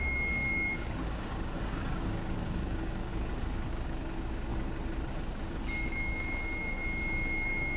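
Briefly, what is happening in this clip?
A large vehicle's engine running close by with a low rumble and steady hum.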